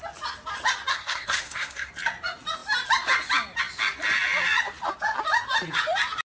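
A rapid, overlapping jumble of short, high-pitched, laughter-like cries that cuts off suddenly about two-thirds of the way through.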